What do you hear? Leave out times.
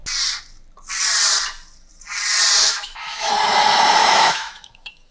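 Aerosol spray can hissing in four short bursts as it is sprayed into a rifle part; the last burst is the longest.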